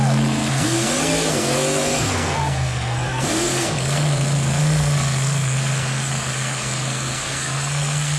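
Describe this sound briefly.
Monster truck engine revving hard in repeated bursts, its pitch rising and falling over and over.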